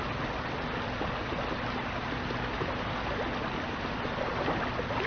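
Creek water running steadily, a continuous soft flow.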